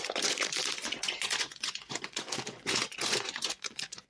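Thin plastic packaging bags crinkling and rustling as they are handled and opened, a quick uneven run of small crackles.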